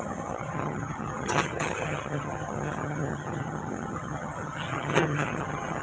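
Al-Ghazi Fiat tractor's diesel engine running steadily while soil slides off its raised tipping trolley. A knock comes about one and a half seconds in and a louder one about four and a half seconds in.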